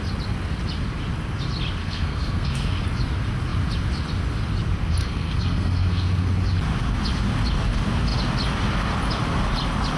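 Park ambience: small birds chirping over and over in short high notes, over a steady low rumble. A broader rushing noise grows a little louder about halfway through.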